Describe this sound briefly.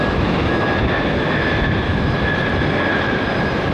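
Jet engines of a Boeing 777 freighter touching down and rolling out: a steady rumble with a whine that falls slightly.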